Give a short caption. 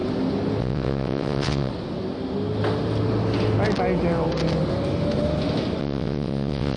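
Inside a 2018 Gillig transit bus under way.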